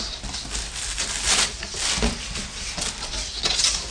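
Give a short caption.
Cardboard shipping box being opened and handled: flaps pulled apart and the packed heater and cardboard sliding and rubbing against each other, with scattered knocks and scrapes.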